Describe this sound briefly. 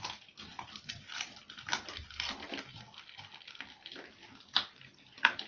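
A dog eating raw food from a steel bowl.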